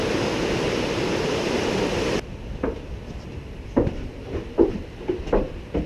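Steady rush of river water from below a suspension bridge, cut off abruptly after about two seconds. A quieter room follows, with a run of irregular sharp knocks on wood, like footsteps and clunks on wooden boards.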